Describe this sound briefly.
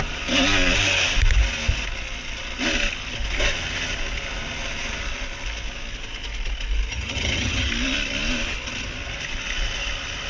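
Yamaha YZ125's single-cylinder two-stroke engine running on a dirt trail, its pitch rising and falling with the throttle, with a few sharp knocks along the way.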